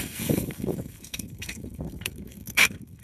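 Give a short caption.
Digging in dry, stony ground to free a rock: a run of sharp clicks, knocks and scrapes as a hand tool strikes gravel and rock, some strikes briefly ringing. Rustling before and after the strikes.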